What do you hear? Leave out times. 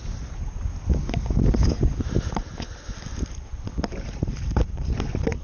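Wind buffeting the microphone as a steady low rumble, with scattered knocks and clicks.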